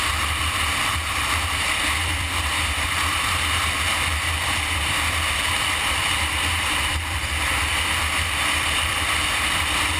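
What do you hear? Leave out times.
Motorcycle cruising at steady highway speed from a bike-mounted camera: loud, constant wind rushing over the microphone with the engine's drone underneath, no gear changes or revving.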